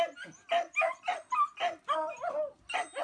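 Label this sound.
puppy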